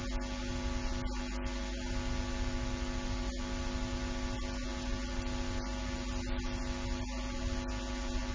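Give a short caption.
Steady electrical hum, a constant buzzing tone with evenly spaced overtones, over a background hiss; no speech is heard.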